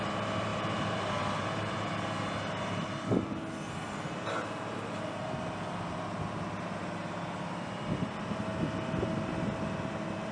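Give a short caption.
Kobelco SK220LC excavator's six-cylinder turbo diesel running steadily, with occasional short knocks and clunks.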